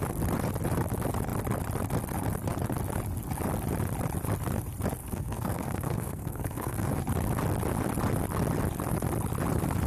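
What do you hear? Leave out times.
Steady rumble and rattle of a mountain bike riding over a rough dirt trail, picked up through a handlebar-mounted camera, full of small knocks from the bumps.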